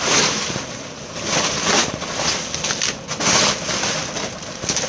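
Plastic bubble wrap rustling and crinkling in short irregular bursts as it is handled around a wrapped hardcover book.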